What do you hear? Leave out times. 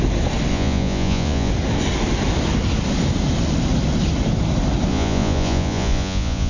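Sea surf breaking and washing up the shore, mixed with strong wind buffeting the microphone in a steady rumble.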